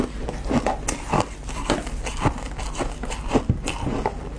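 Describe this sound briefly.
Close-miked crunching of shaved ice as chunks are bitten off and chewed, a dense run of crisp crackles and crunches with no words.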